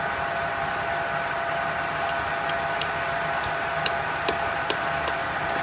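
Steady hum of workshop machinery running. In the middle come about eight light clicks and knocks as small polyurethane mallet heads are picked up and set down on a metal rail.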